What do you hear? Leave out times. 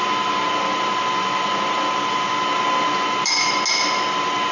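Milling machine spindle running with a steady whine while drilling holes in a metal part.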